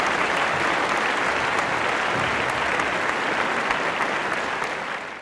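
Audience applauding with a steady mass of claps, which fades out and stops near the end.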